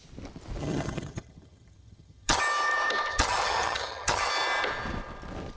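A 9mm HK P30SK pistol fires three shots about a second apart, each followed by the ringing clang of a steel target plate being hit. A single sharp click comes at the very start.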